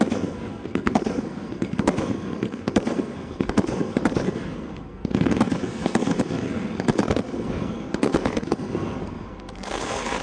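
Category 3 combination Roman candle firing: shots launching in quick succession, roughly one to two a second, with crackling star bursts. Near the end a dense crackling hiss, then the firing stops.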